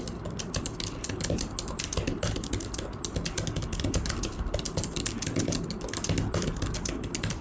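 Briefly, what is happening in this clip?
Typing on a physical keyboard attached to a tablet: a steady run of key clicks, broken by a few short pauses.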